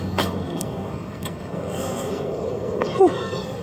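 A single short animal cry about three seconds in, dropping sharply in pitch, over a steady outdoor background hiss.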